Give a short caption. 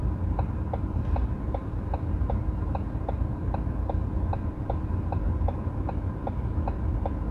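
Car indicator ticking steadily inside the cabin, an even run of clicks over a low engine rumble.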